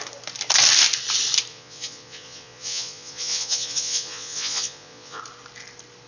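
A sheet of paper rustling and crinkling as it is handled and put down, in short bursts, loudest about half a second in, with a second run of lighter rustles a little later.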